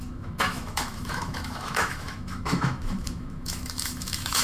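Hockey trading card packs and cards being handled by hand: scattered light clicks and rustles, the sharpest about two seconds in and again near the end.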